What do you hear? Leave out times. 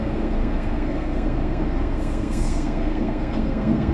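Cabin noise of a Mercedes-Benz Citaro O530G articulated bus with a Voith automatic gearbox under way: a steady engine and road rumble.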